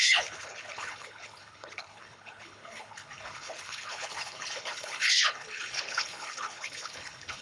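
Bare feet pattering and splashing through shallow water on a concrete floor. Two short loud sounds stand out, one just after the start and one about four and a half seconds in.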